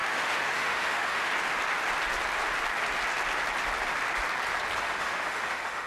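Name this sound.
applause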